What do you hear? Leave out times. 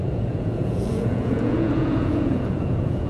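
Steady rumble of motor traffic with a droning engine note.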